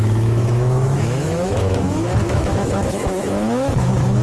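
Toyota Supra MK5 drag car doing a burnout: the engine is held at a steady high rev, sweeps up and down in the middle, then holds again, while the spinning rear tyres squeal.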